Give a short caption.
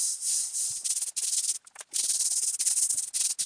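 Small paint roller rolling paint across an MDF panel.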